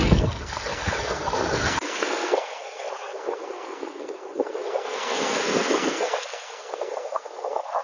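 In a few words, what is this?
waves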